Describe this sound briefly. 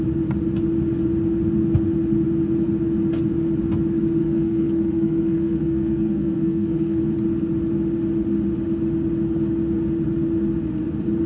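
Cabin noise of a Boeing 787-9 taxiing with its engines at idle: a steady drone with one strong, constant hum.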